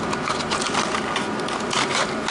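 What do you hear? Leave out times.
Small cardboard box being opened by hand and a clear plastic clamshell slid out of it: irregular clicks, taps and scrapes of cardboard and plastic.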